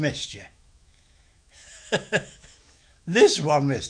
Blechhammer, Kędzierzyn-Koźle, Poland - A POW Remembers
An aural document by Harold Pitt, POW No 5585 who was captured 26th May 1940 and spent some years at this spot in Bau und Arbeits Battallion (BAB) 21, a work camp for British Prisoners of War. He was liberated by the Americans in April 1945. He died 10th April (my birthday) 2011 aged 93. He was my father.